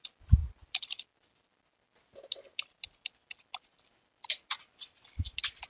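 Computer keyboard keys clicking in an irregular run as an address is typed, with a soft low thump about half a second in and another near the end.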